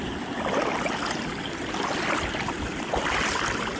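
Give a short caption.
Shallow stream water running steadily over rocks.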